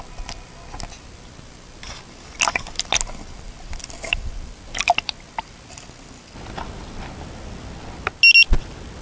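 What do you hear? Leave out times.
Irregular clicks and knocks picked up by a camera held underwater, water and handling noise against its housing.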